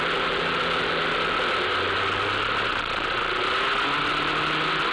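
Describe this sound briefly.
A 125cc two-stroke kart engine at racing speed, heard close from the kart itself, its pitch repeatedly rising and falling as it accelerates and comes off the throttle through corners.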